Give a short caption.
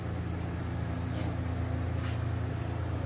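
Steady low mechanical hum of running machinery, such as ventilation.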